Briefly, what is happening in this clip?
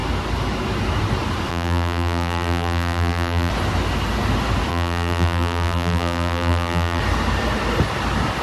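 Honolulu Skyline rapid-transit train heard from inside the car while it runs.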